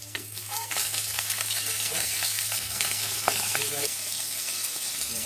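Food frying in hot oil in a pan: a steady sizzle that grows louder about half a second in, with a few light clicks of a utensil stirring.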